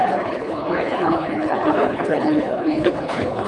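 Speech over the chatter of many voices in a busy room.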